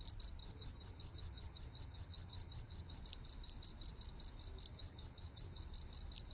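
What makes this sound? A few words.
cricket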